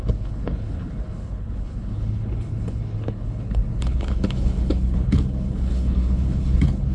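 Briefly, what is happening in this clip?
Stock 2003 Toyota Land Cruiser driving along a bumpy dirt trail, heard from inside the cabin.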